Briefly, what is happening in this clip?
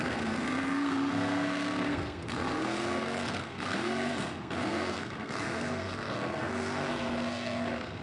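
Mud bog truck engine revving hard.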